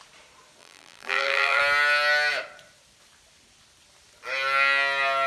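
A cow mooing twice: two long calls of about a second and a half each, the first a little after a second in and the second near the end.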